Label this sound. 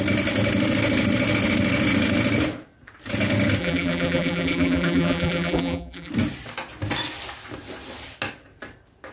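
sewing machine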